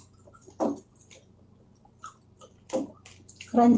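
Close-up eating sounds of a hand-fed meal of crispy fried pork belly and rice: a few short, wet mouth smacks and chews, with two brief voiced murmurs, the louder one at the end.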